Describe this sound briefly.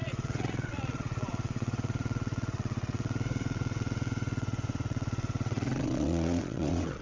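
Trials motorcycle engine running at low revs through a slow section, with short bursts of throttle as the bike climbs over rocks and roots, heard close up on a helmet-mounted microphone.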